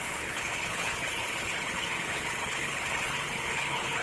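A heavy diesel engine running steadily at idle, with an even, unchanging drone.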